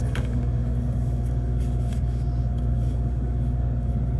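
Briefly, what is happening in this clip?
A steady low machine hum.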